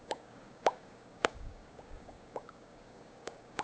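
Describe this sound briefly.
Close-miked ASMR mouth sounds.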